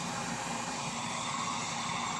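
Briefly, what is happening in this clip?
Water splashing and running off a plastic mower air box lifted from a pan of quench water, with a few light clicks of the plastic being handled.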